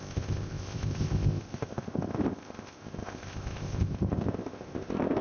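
A vehicle driving along a gravel road: a low rumble of tyres with small ticks of stones, and wind buffeting the microphone.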